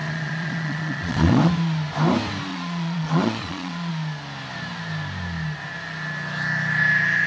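2009 Pontiac G8's 3.6-litre V6 idling and blipped three times, quick revs about two, two and a half and nearly three and a half seconds in, with a steady high whine over the engine note. The engine is being checked for its misfire after the upper intake gaskets were changed back to the originals.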